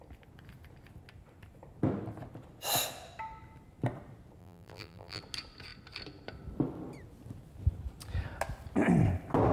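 Handling sounds from a scuba regulator's first stage and A-clamp yoke on a cylinder valve: scattered knocks and clunks of metal and plastic parts, with a louder short burst about two and a half seconds in and more near the end.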